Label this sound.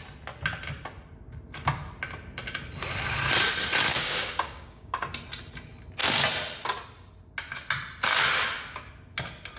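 power drill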